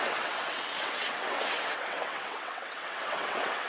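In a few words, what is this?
wind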